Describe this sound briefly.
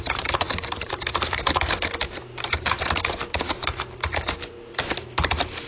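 Typing on a Roccat Magma Mini 60% keyboard with membrane switches: a quick, dense patter of soft, quiet key presses, broken by a few brief pauses.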